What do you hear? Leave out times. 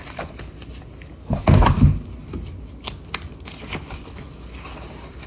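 Paper being handled.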